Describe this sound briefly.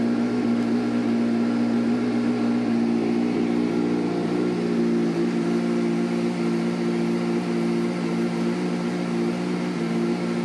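2005 Kawasaki Ninja ZX-6R 636's inline-four engine idling steadily.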